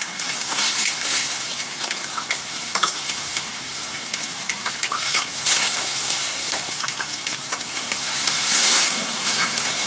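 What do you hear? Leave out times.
Light rain: faint, scattered raindrops ticking at irregular intervals.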